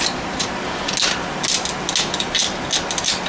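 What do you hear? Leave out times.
3D-printed plastic adjustable wrench.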